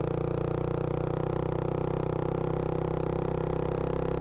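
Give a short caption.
Motor scooter engine running at a steady, unchanging pitch under throttle as the scooter climbs a slope, its firing pulses making an even drone.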